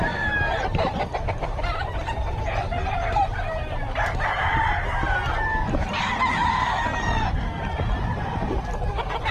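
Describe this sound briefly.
Many gamecocks crowing one after another and over each other, with some clucking, as from a yard full of caged roosters.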